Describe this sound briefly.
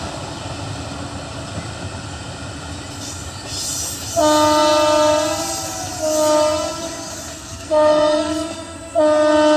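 Indian Railways electric-locomotive trains.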